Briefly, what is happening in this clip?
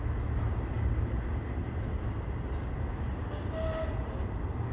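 Double-stack intermodal container cars of a CSX freight train rolling slowly past: a steady rumble of steel wheels on the rails.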